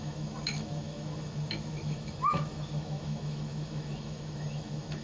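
A few light clicks and knocks as wooden handle panels are handled and fitted against a sword's tang, the loudest about two seconds in, over a steady low hum. Faint short chirps of birds repeat in the background near the end.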